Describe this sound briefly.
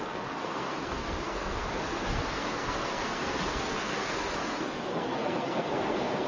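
Mountain stream water rushing over rocks in a steady hiss.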